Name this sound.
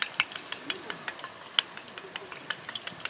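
chopsticks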